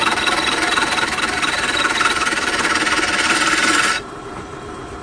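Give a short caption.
Turning tool scraping and cutting a small wooden finial spinning on a wood lathe: a rasping hiss in several long passes, with the lathe running more quietly between them.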